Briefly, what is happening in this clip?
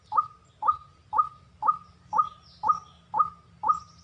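White-breasted waterhen calls.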